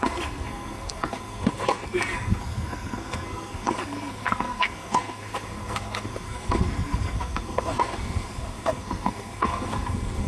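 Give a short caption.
Tennis ball being struck by racquets and bouncing on the court during a rally: about a dozen sharp pops at uneven spacing.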